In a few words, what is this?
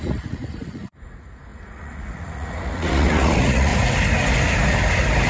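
train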